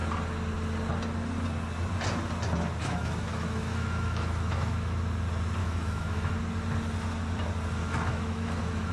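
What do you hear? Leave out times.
Caterpillar 320 hydraulic excavator's diesel engine running steadily under load as it digs.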